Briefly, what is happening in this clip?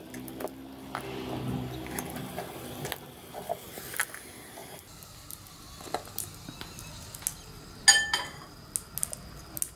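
Long metal tongs clicking against a wire grill over a charcoal hibachi and roasted chestnuts being set down in a ceramic dish: scattered light clicks and taps.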